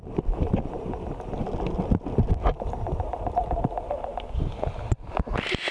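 Muffled sound of a camera held under murky stream water: a low rumble full of knocks and clicks from water moving against it and from handling. About five and a half seconds in it breaks the surface, and the steady rushing hiss of flowing stream water takes over.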